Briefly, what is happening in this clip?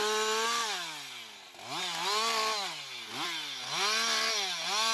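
Husqvarna 560 XP two-stroke chainsaw cutting fallen logs and branches: the engine revs up to full speed for each short cut and drops back between cuts, a dozen or so times in quick succession.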